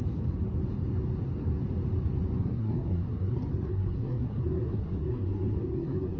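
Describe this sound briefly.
Cabin noise aboard an Airbus A321 in flight on approach: a steady low rumble of engines and airflow, with a faint steady hum over it.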